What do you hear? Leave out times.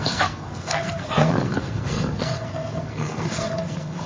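Pugs close to the microphone making a string of short snuffling noises as they nose around.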